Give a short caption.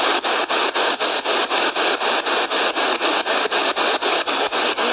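P-SB7 spirit box sweeping radio channels.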